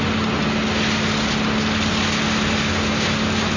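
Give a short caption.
Tree-service brush chipper running with a steady, unbroken engine drone.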